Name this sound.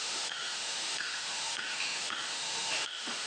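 mallet and chisel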